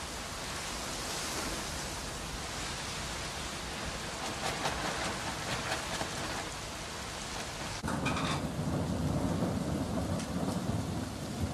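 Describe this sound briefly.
Thunderstorm: steady rain hiss.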